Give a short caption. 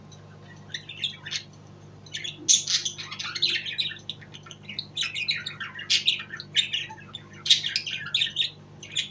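Pet budgerigars chattering in their cage: a near-continuous run of short, high chirps and squawks.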